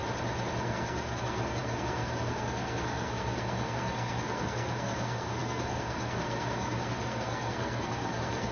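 The condensing unit of a 1931 Frigidaire W-5 refrigerator, an electric motor driving the compressor, running steadily with a constant low hum while it is being charged with refrigerant. A shop fan blows in the background.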